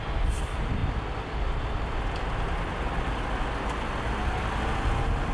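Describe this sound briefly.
A heavy diesel engine on earthmoving machinery runs steadily with a low rumble.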